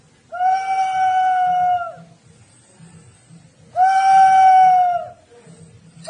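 Ceramic whistling jar sounding as it is tipped: two long, steady whistles, each sagging in pitch as it dies away, then near the end quick warbling chirps, about four a second, like a bird call.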